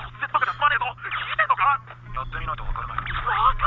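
Speech only: the anime's dialogue playing quietly, thin with no treble, over a low steady hum.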